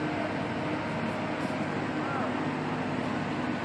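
Diesel engines of two mobile cranes running steadily, a constant low drone with no change in pace.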